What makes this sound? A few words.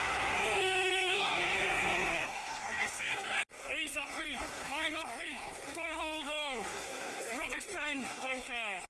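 crowd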